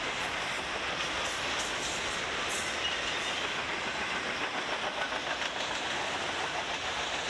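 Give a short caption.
Freight train of autorack cars rolling past: a loud, steady rumble of steel wheels running on the rails.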